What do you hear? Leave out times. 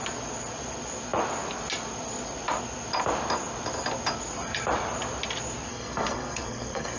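Small pry bar and camshafts clinking against a Hyundai Accent cylinder head as the cams are levered out: irregular sharp metal taps and knocks, some ringing briefly.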